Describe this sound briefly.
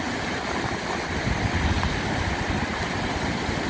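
Rough surf breaking and washing up a sandy beach, with gusty wind buffeting the phone's microphone in a low flutter.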